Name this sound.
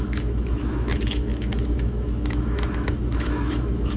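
snap-ring pliers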